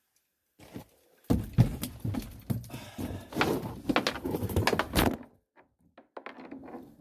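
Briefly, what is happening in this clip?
Close handling noise.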